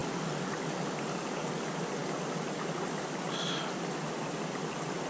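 Steady rush of water flowing hard out of a spillway into a high lake, with a brief faint high sound about three and a half seconds in.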